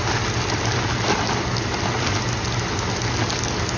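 Fried rice sizzling in a hot pan: a steady hiss dotted with small crackling pops, over a steady low hum.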